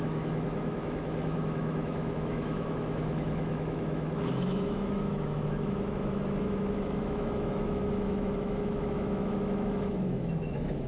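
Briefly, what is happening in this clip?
Farm tractor engine running, heard from inside the cab as the tractor is driven.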